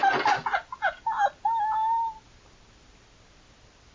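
A woman's high-pitched cackling laughter in quick bursts, ending in a drawn-out squeal a little past two seconds in.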